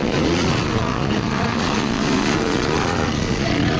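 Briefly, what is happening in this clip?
Enduro dirt bike engines revving, their pitch rising and falling again and again as the bikes ride past.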